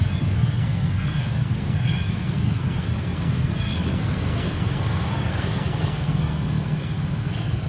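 Outdoor ambience: a steady low rumble, with faint short high chirps every second or so during the first half.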